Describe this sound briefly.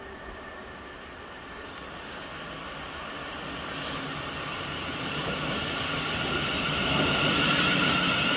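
Thameslink Class 700 electric multiple unit running into the platform.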